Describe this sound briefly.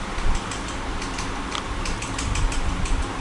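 Irregular clicking of a computer keyboard and mouse in quick, uneven runs, over a steady low hum.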